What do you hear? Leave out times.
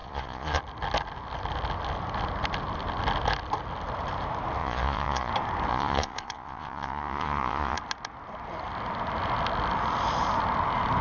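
Fixed-gear bicycle rolling over pavement, with a steady rolling noise and frequent sharp clicks and rattles from the bike.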